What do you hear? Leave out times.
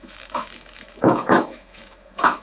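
Flat screwdriver and steel parts of an antique cast-iron clothes iron clinking and scraping as rusted screws are worked loose from its handle bracket and base plate, in irregular sharp knocks with a few louder scrapes.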